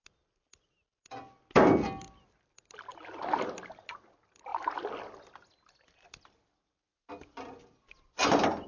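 Handling noise as a fish is worked free of a fishing net: a sharp thunk about one and a half seconds in, the loudest sound, then soft rustling and a run of short knocks and scrapes.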